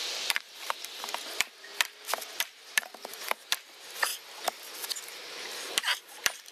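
A wooden mallet knocking on the back of a hatchet driven into a log, with sharp cracks from the wood as the split is worked open. The loudest knocks come roughly once a second, among many smaller clicks and cracks.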